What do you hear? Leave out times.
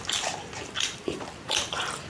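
Close-miked mouth sounds of someone chewing puri dipped in chole (spiced chickpea curry): a string of short, sharp crunching and smacking sounds at an uneven pace.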